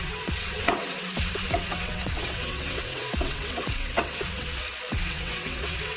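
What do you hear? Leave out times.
Chicken pieces sizzling as they fry in oil in a non-stick frying pan, stirred with a wooden spatula that clicks against the pan a few times.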